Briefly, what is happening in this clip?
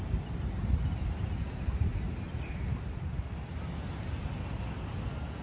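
Wind buffeting the microphone, a low, uneven rumble that rises and falls in gusts.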